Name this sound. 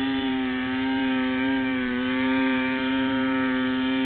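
snowmobile engine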